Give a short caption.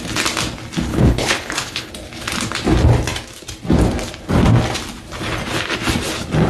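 Hands crushing and squeezing crumbled blocks of plain and dyed Picsil gym chalk, with dry crunching and crumbling throughout and many small sharp cracks as the pieces break.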